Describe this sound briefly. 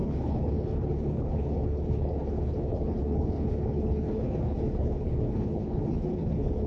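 Cessna 172 Skyhawk's piston engine and propeller droning steadily in cruise flight, heard from inside the cabin as a loud, even, muffled hum.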